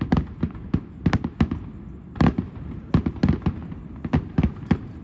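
Aerial firework shells bursting in a rapid, irregular barrage of sharp bangs, several a second, with a short lull about one and a half seconds in.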